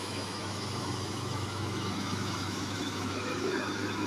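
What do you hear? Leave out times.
Kubota L4508 tractor's diesel engine running steadily as it tills through wet paddy mud.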